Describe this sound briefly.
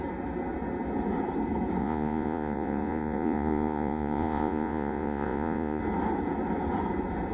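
Union Pacific mixed freight train's cars rolling past at close range: a loud, steady rumble of wheels on rail.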